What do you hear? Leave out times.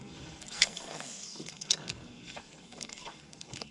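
Kayak on calm water: small splashes and water lapping against the plastic hull, with irregular light knocks and clicks from the boat and gear.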